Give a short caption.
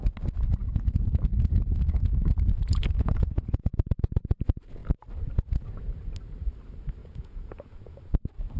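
Water moving around a swimmer, heard with the microphone underwater in a lake: a heavy low rumble with gurgling.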